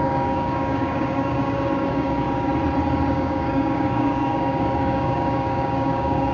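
Miyano BNC-34T CNC lathe running with a steady machine hum: several constant tones over a low rumble.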